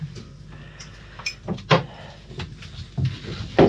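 Kitchen handling sounds in a small galley: several scattered knocks and clinks of crockery and cupboard doors, the loudest near the end.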